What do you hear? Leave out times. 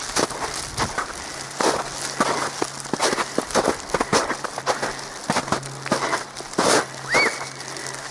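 Footsteps crunching through snow and dry brush, an irregular run of crunches and rustles as the walker pushes past twigs and dead grass.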